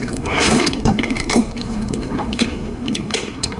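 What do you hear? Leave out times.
Spicy instant noodles in sauce being slurped and chewed: wet mouth sounds coming in irregular short bursts, with sharp clicks here and there.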